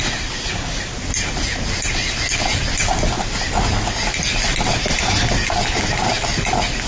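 Small microwave turntable motor cranked by hand as a generator, its plastic gears giving off a string of light, irregular ticks and clicks.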